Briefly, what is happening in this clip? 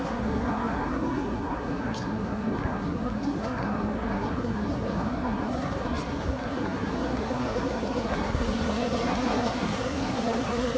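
Jet airliner flying overhead: a steady engine drone with faint hums that drift slowly in pitch.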